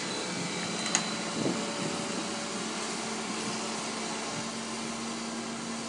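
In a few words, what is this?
excavator engine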